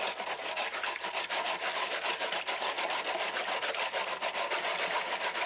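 A handful of steel fishing hooks shaken hard in a plastic milk-bottle container with a little water, rattling in a fast, even rhythm. The shaking knocks loose rust off the hooks after a soak in malt vinegar.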